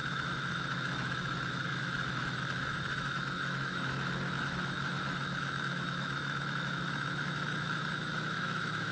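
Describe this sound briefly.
An FPV model aircraft's electric motor and propellers whine steadily in flight, heard through the onboard camera.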